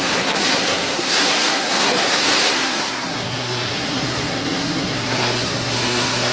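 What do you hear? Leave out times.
Rough, churning water rushing and splashing around powerboats running through strong current, with the low hum of their engines and some wind on the microphone.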